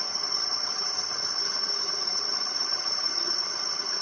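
Electric tilt-head stand mixer running steadily at its low speed setting, a constant motor whine as the beater turns through the oil-and-sugar batter while eggs are added.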